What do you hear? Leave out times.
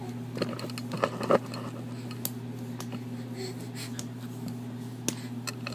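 Steady low mechanical hum, like a household fan running.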